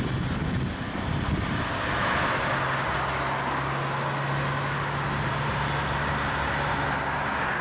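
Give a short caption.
Diesel engine of a tractor-trailer running at low speed as it drives past and turns.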